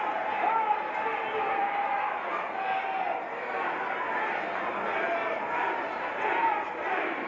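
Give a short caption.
Boxing crowd shouting and cheering: a steady, dense hubbub of many voices, with a few faint sharp knocks.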